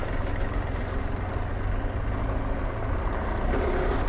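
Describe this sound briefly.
KTM 390 Adventure's single-cylinder engine running steadily at low trail speed.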